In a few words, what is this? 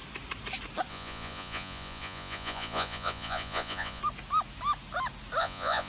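dog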